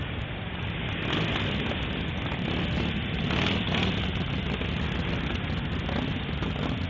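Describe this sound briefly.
A column of motorcycles, many of them Harley-Davidson V-twin cruisers, riding slowly past one after another.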